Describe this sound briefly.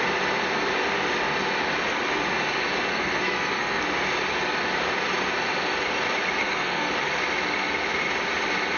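Metal lathe running steadily while turning down a cast aluminium bar, the cutting tool peeling off aluminium chips. A higher whine comes and goes over the steady machine noise.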